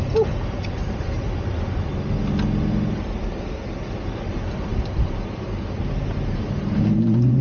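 Inside the cabin of a Xiaomi SU7 Max electric car on a track: steady road and tyre noise, with the electric drive motor's whine rising in pitch near the end as the car accelerates again.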